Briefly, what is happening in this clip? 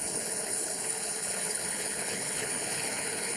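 Steam hissing steadily from the standing steam locomotive 35028 Clan Line, a Bulleid Merchant Navy class Pacific.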